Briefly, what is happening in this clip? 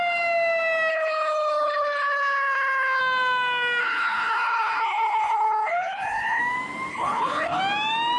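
Fire apparatus engines running in the firehouse, the rumble building steadily.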